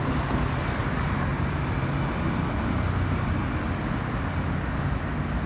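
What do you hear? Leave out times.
Distant jet engine noise from an Airbus A320neo's CFM LEAP-1A turbofans passing high overhead: a steady low rumble that eases slightly as the aircraft moves away.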